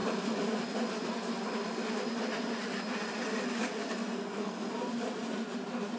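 Red DB S-Bahn electric multiple unit passing close by, a steady hum and rumble of its running gear and traction motors, easing slightly toward the end. A thin high wheel squeal grows louder near the end.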